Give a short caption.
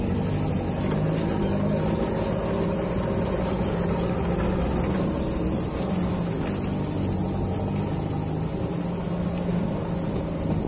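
Car engine running and tyre noise heard from inside the cabin, as the car drives on a rough dirt road at a steady, even level.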